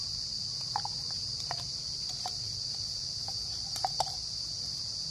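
A steady high insect drone, with a few short sharp metallic taps and scrapes. The taps come from a knife knocking crushed ginger, garlic and green chilli out of a steel tumbler into a clay kadhai, two of them close together about three and a half seconds in.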